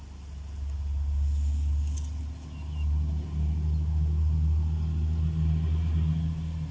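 Low engine rumble of a passing motor vehicle, swelling about a second in and fading near the end.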